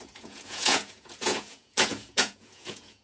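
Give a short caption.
Tough paper wrapping and packing tape on a parcel being cut and torn open by hand.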